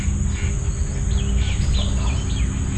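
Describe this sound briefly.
Birds chirping over and over above a steady high-pitched insect drone, with a steady low rumble underneath.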